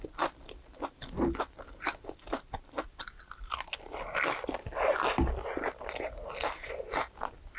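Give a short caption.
Crunching and chewing of a crumb-coated fried cheese ball, many crisp crackles throughout.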